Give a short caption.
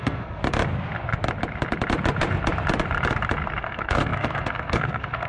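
Fireworks going off in a dense, continuous barrage of rapid bangs and crackling, like machine-gun fire, with no pause.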